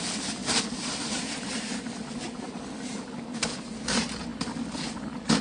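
Large aluminium pot of soup at a hard rolling boil, a steady low rush of bubbling, with a metal ladle clinking against the pot a few times as it is stirred.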